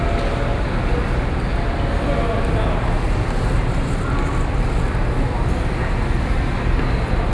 Taoyuan Station - soundwalk
Enter the hall from the station to the station platform, Train arrived, Zoom H4n+ Soundman OKM II
Taoyuan County, Taiwan